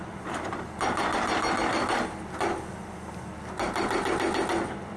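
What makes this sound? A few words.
hydraulic breaker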